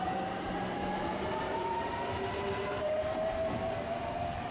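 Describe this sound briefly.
Electric train accelerating away.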